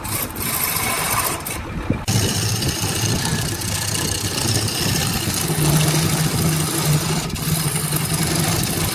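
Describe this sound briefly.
Woodworking machinery running.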